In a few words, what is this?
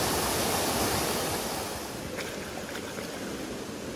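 stream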